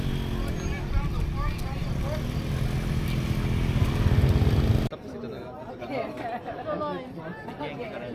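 A motor vehicle's engine running close by, loud and steady, growing a little louder until it cuts off suddenly about four and a half seconds in; people's voices follow.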